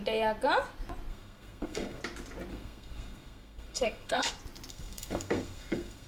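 A woman speaking in short phrases, with a few light clicks of whole spices dropped into an oiled pan near the end.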